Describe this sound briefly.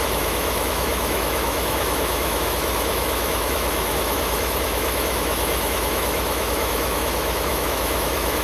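Diesel locomotive engine idling steadily at close range, a constant low hum with no change in speed.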